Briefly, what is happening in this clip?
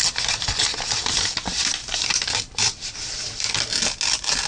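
Brown packaging paper being torn by hand into a shape: a run of short, irregular rips and crackles, with crinkling as the sheet is handled.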